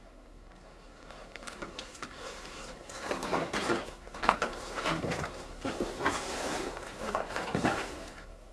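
Irregular scuffing, rustling and knocking of handling and movement in a cramped metal interior, building up about one and a half seconds in and dying away near the end.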